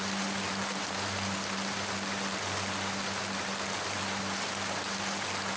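Heavy rain falling, an even steady hiss, with a low steady hum underneath.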